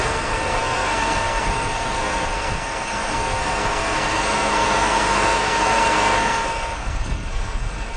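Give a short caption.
Diesel engines of heavy construction machinery idling and running steadily, with a steady high whine over the engine noise.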